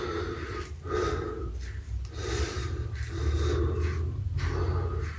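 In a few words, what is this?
safety razor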